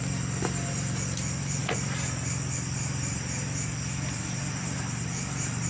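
Steady high-pitched chirring of insects over a low steady hum, with one sharp tap about one and a half seconds in.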